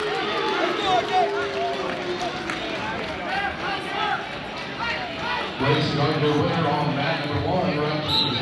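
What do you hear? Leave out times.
Gymnasium crowd of spectators talking and calling out, many voices at once.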